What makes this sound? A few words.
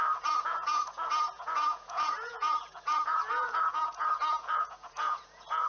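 bird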